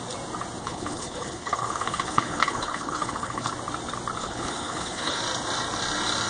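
Small battery-driven DC motor spinning a propeller on a homemade propeller car, running with a faint whir, with a rapid rattle of small clicks about one and a half to two and a half seconds in.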